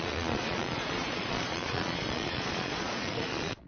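Angle grinder cutting through the metal sheet of a roof sandwich panel: a loud, steady grinding noise that cuts off abruptly near the end.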